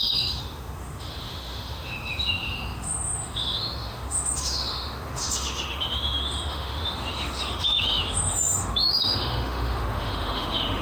Leg O Mutton park (London) - Leg O Mutton park
Sony PCM D100. Leg O Mutton park near Thames path. Lots of birds including parakeet that live nearby. As it is London there is also some traffic in the background. Sonically interesting helicopter fly-by.